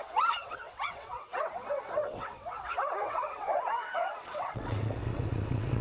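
Many sled dogs yelping, barking and whining together in an excited, overlapping chorus. About four and a half seconds in it cuts abruptly to the steady low running of a Honda ATV engine.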